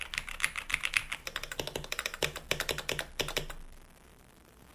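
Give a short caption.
Fast, dense typing on two mechanical keyboards at once, both with linear switches, the keystrokes overlapping into a continuous clatter of clacks.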